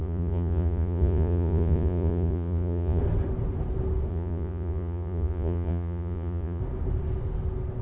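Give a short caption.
Semboku 7020 series electric train running, heard from above the bogie of a motor car with Hitachi two-level IGBT VVVF traction equipment.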